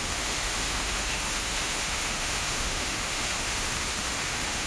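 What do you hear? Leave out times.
Water splashing steadily in a fountain, an even rushing sound with no change.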